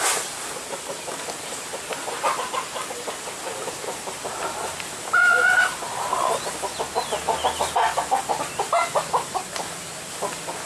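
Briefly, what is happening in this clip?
Scattered short bird calls, irregular and coming in clusters, over a steady faint outdoor hiss, with a few sharp clicks or knocks along the way.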